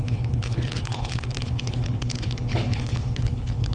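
Clear plastic wrapper of a pack of modelling clay crinkling and crackling as fingers handle and pick at it, a string of small irregular crackles.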